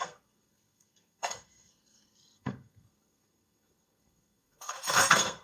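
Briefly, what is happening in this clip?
A few separate clinks and scrapes of a fork against a skillet on a stovetop.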